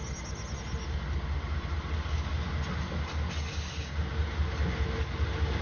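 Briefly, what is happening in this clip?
A freight train hauled by several GE Dash 9 diesel-electric locomotives approaching and passing close by: a heavy, steady low engine rumble that grows louder.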